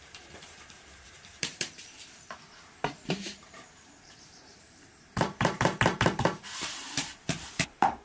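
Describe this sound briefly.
Hand food-preparation sounds.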